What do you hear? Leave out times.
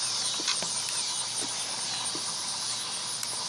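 Steady, high-pitched chorus of field crickets and other insects. Four short, sharp clicks stand out as the loudest sounds.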